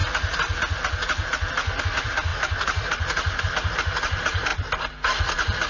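Motorcycle engine being cranked on its electric starter, turning over at about seven pulses a second without catching; the cranking stops briefly about four and a half seconds in and starts again.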